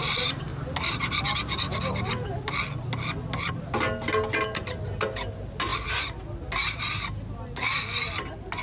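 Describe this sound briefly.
Repeated short rasping, scraping strokes that come in uneven spurts.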